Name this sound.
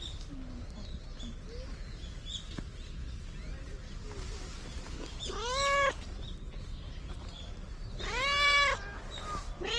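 cat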